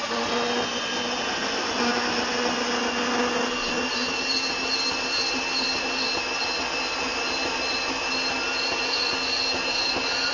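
Ryobi P590 cordless band saw running steadily as its blade cuts through 5/8 inch steel rebar, with a steady high whine over the rasp of the blade on steel. The motor starts at once and stops about a second before the end.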